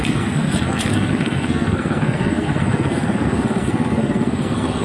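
A small engine running steadily with a fast low pulse, with a few light clicks about a second in.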